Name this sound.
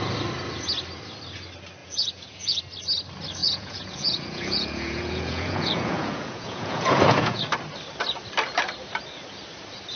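bird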